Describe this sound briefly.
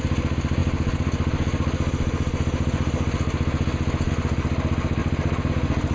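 A 1968 Sears 10 XL garden tractor's engine idling steadily.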